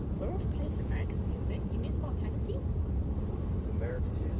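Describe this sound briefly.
Road and wind rumble of a car at highway speed, heard from inside the car.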